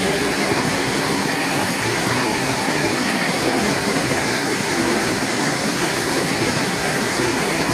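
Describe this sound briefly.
Water from an overflowing lake rushing and churning through a channel, a steady, unbroken rush of white water.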